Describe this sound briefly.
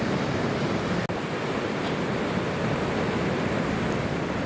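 Swollen river in flood, its fast water rushing in a steady, dense roar of churning flow.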